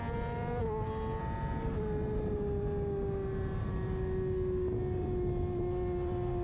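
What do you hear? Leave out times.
Sport motorcycle engine heard from a camera mounted on the bike while lapping a race track, its pitch climbing under acceleration and sinking through the corners.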